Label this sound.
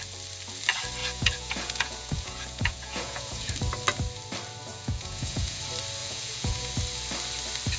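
frying garlic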